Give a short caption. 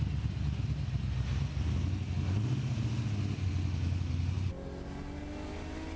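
LS1 V8 in a Nissan 240SX running with a deep, steady rumble.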